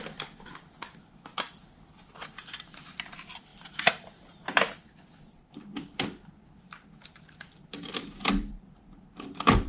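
Irregular plastic clicks and clacks of a cassette tape being handled in its clear plastic case and loaded into the Sony TC-RX80ES cassette deck, with a sharper click near the end as the cassette door is pushed shut.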